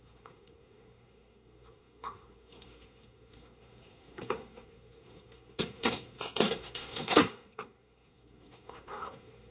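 Plastic toy food pieces clicking and tapping as they are handled. A little past halfway comes a rasping rip of about a second and a half, the hook-and-loop fastener of a velcro toy banana tearing apart as a plastic toy knife cuts it, with a softer rasp near the end.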